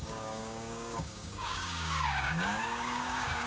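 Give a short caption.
Drift car's engine held high in the revs through a slide, heard from inside the cabin, with tyres squealing.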